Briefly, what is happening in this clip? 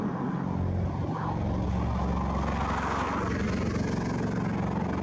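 Bell Boeing V-22 Osprey tiltrotor running on its twin Rolls-Royce T406 turboshaft engines: a steady low drone with a pulsing rotor beat.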